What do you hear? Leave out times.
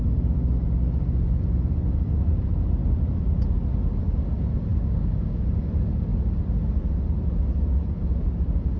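Triumph Stag's 3.0-litre V8 engine running steadily on the move, heard from inside the cabin together with road noise.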